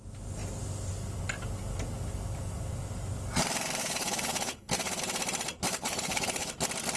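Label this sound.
impact wrench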